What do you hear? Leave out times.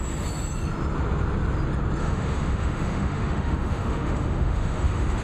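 Railroad tank cars of a slow freight train rolling past: a steady low rumble of steel wheels on rail.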